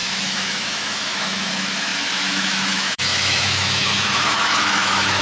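A steady low mechanical hum under a soft hiss, with a brief dropout about three seconds in.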